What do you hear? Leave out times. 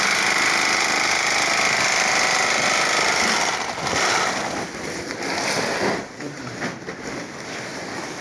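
Handheld electric bag-closing sewing machine running as it stitches shut the top of a sack.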